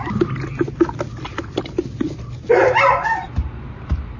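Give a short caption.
Goat kid bleating.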